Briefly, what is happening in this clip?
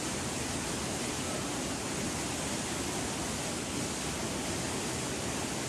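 Water surging down an indoor flash-flood exhibit behind glass: a steady, loud rushing of water that does not let up.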